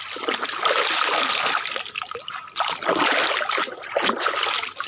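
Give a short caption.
Feet wading through a shallow, muddy creek.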